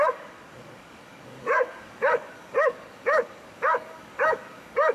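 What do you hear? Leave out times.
Boar-hunting dog baying at a wild boar.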